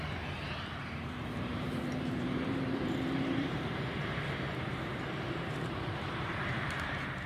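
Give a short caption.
Boeing 747-8F freighter's General Electric GEnx jet engines running as the airliner rolls out along the runway after landing: a steady jet rumble and hiss with a faint engine hum that rises slightly now and then.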